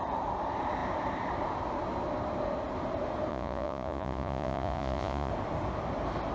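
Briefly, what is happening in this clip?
London Underground Jubilee line 1996 Stock train running through a tunnel, heard inside the carriage: the steady noise of wheels on rail, with wavering high tones in it.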